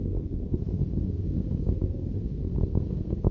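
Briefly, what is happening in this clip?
Rocket engines of an ascending Atlas-Agena heard from afar: a continuous low rumble with irregular crackling, muffled, with no high tones.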